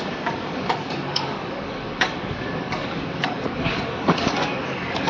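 Metal hand-tool clicks and clinks, irregular, from a socket wrench on a long extension bar undoing the bolts of a Renault Triber manual gearbox casing, over steady workshop background noise.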